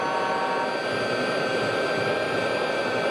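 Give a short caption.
1/16-scale RC Iveco vacuum road sweeper running its suction unit: a steady high whine over an even rushing blower noise.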